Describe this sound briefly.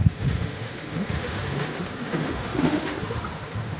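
Wind buffeting the microphone, with small waves washing against the rocks of a breakwater.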